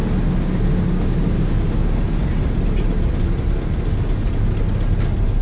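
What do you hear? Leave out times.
Shuttle bus engine running steadily, heard from inside the cabin: a constant low hum under an even rumble.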